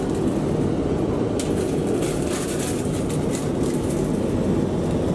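Steady rushing cabin noise of a Boeing 787-9 airliner heard inside its lavatory, with crinkling of a plastic-wrapped pajama pack being handled from about one and a half seconds in.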